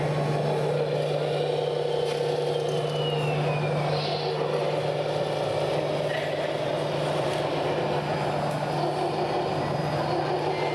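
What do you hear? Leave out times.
Reversing beeper of a Wedico CAT 966G RC wheel loader model's sound module, beeping steadily in three runs as the model backs up. Under it runs a steady low engine hum from the same sound module, with a hall's crowd murmur behind.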